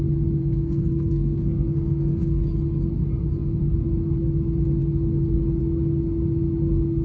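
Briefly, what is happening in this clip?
Steady drone inside a jet airliner's cabin on the ground before takeoff: a constant low rumble with a droning hum that holds one pitch throughout, not the rising roar of a takeoff roll.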